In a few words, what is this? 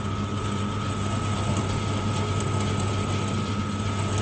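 milling machine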